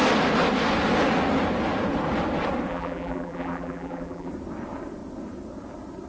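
A loud, rushing roar that is loudest at the start and fades steadily over several seconds, over a low, steady hum.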